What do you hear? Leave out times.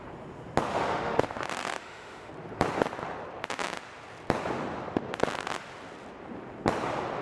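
Weco Tristan 19-shot, 20 mm consumer firework battery firing.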